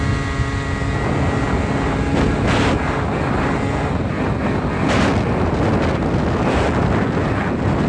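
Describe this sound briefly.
Snowmobile engine running under way at speed, its steady drone mixed with wind rushing over the microphone.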